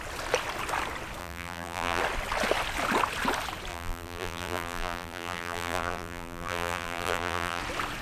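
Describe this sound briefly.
Small waves on a calm sea lapping and splashing.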